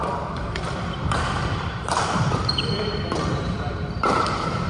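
Badminton rackets hitting a shuttlecock: several sharp smacks that echo in the hall, the loudest a little over four seconds in. Between them come short, high squeaks of sports shoes on the court floor.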